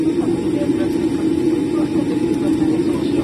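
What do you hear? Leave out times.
Steady low rumble inside the cabin of a Boeing 787-8 taxiing after landing, from its engines and rolling wheels.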